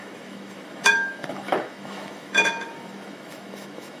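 Metal spoon clinking twice against a glass mixing bowl of buttered graham cracker crumbs, each clink ringing briefly, with a soft scrape of crumbs between.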